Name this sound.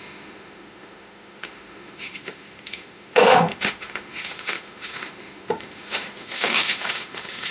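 plastic wrap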